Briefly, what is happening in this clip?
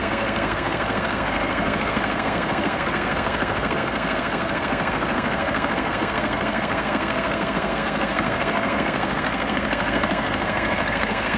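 Pasquali 996E tractor's diesel engine running steadily at constant speed as the tractor drives along a paved road.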